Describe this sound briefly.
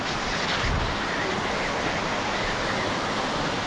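Steady rush of a waterfall pouring down a rock gorge.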